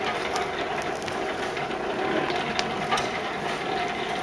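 Hand-cranked forge blower running steadily, its gears and fan whirring as it blows air into a charcoal-and-coal fire, with scattered sharp crackles through it.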